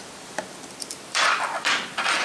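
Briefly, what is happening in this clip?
A thin metal tool clicking and scraping in the notches of the front lens retaining ring of a Minolta Hi-Matic 7s rangefinder camera. A few faint ticks.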